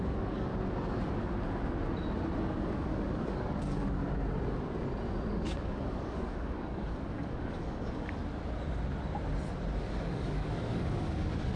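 Steady city street traffic: a continuous low rumble of passing cars, with a couple of faint ticks.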